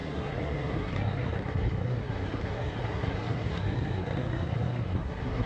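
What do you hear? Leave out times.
Motor scooter engine running steadily under way, a low hum over a broad rush of wind and road noise.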